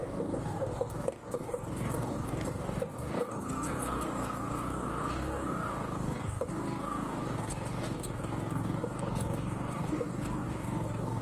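Small motorcycle engine running steadily under way, with the bike being ridden over rough dirt and rock.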